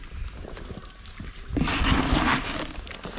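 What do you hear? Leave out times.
Intermittent bursts of rustling and splashing as fish feed is scattered by hand onto pond water.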